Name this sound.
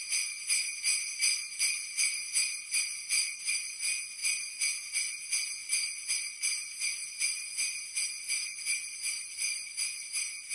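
sleigh bells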